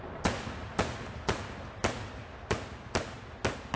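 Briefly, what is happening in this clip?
Daytime fireworks display: aerial shells bursting in a long series of loud bangs. The bangs come irregularly.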